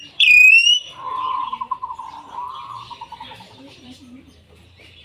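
Common hill myna (beo) calling: two loud, clear whistles, each starting high and dropping sharply before holding steady, followed by a lower, wavering, pulsing call that fades out.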